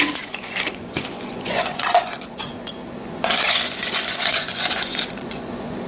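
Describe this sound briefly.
Metal cocktail shaker and its parts clinking and knocking as the drink is poured out and the shaker is handled and set down: a string of separate clinks and taps.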